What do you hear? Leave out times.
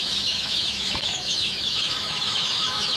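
A large flock of young desi chicks peeping continuously and densely, high-pitched, as they crowd and peck at a plate of mash feed.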